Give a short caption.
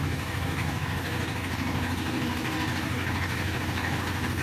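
Mabe top-load washing machine running, a steady motor hum with a few low tones.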